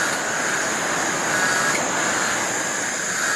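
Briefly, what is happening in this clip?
Cicadas calling in chorus: a steady, unbroken buzzing drone with a high hiss above it, swelling slightly now and then.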